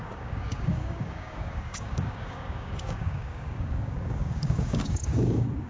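A toddler sliding down a plastic playground slide: a steady low rubbing rumble with a few light clicks, a little louder near the end.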